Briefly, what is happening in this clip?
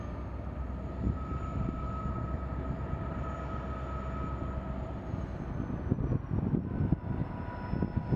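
EMD diesel locomotive running as it slowly approaches pulling freight cars.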